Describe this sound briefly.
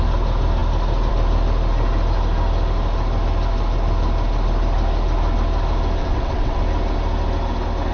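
Blue Bird Vision school bus engine idling steadily, heard from inside the driver's cab.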